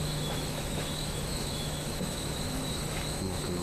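Forest insects, crickets or similar, calling in a steady, continuous high-pitched trill, faint, with a few scattered soft clicks.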